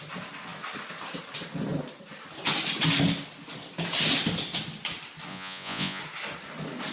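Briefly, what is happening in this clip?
Dogs (white bully-type dogs and Yorkshire terriers) play-fighting: stretches of low growling and a few short, sharp barks.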